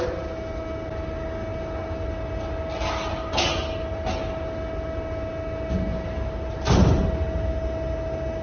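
CNC press brake humming steadily while a sheet-metal strip clatters onto its die about three and a half seconds in. About seven seconds in comes a loud metallic clunk with a heavy thud as the ram forms the door-frame bend.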